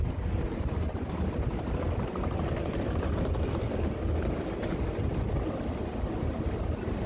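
City street ambience: a steady low rumble of traffic with wind buffeting the microphone.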